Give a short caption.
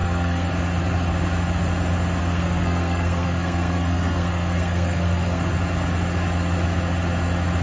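The 74-hp Deutz diesel engine of a Baker Blue Streak 3674D portable band sawmill runs steadily at a constant pitch while the band blade saws lengthwise through a log.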